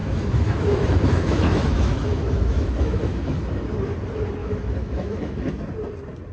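Freight train rolling past at close range, its wheels rumbling on the rails. The sound fades away as the last cars go by near the end.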